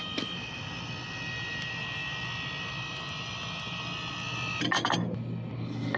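Electric rotisserie motor turning the spit with a steady high whine, which stops about four and a half seconds in. Then a knife knocks sharply on a wooden cutting board three or four times in quick succession, followed by softer slicing sounds.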